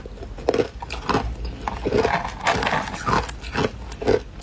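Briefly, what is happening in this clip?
Hard ice being bitten and chewed close to the microphone: dense runs of sharp crunches and crackles, with short pauses between mouthfuls.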